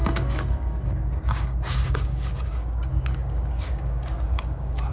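Clear plastic cash envelopes and paper bills rustling and crinkling as they are handled and slid into a binder, with scattered soft clicks.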